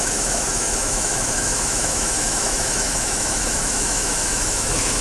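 Kitchen faucet running hot water into a plastic pitcher, a steady hiss that cuts off near the end with a brief knock.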